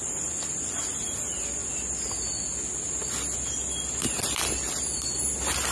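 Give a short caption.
Forest ambience: a steady high-pitched insect drone with faint bird chirps. A few sharp clicks and knocks come from the wooden poles and rope being handled during the lashing.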